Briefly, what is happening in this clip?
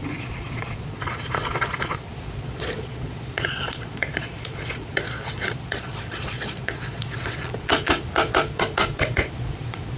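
Eyeshadow powder being scraped loose from a palette's pans, a soft dry scratching in short spells.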